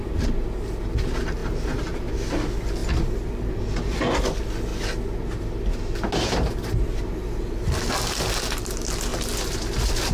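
Handling noise on a tabletop: a few knocks and bumps as things are set down and moved, then plastic wrapping crinkling near the end.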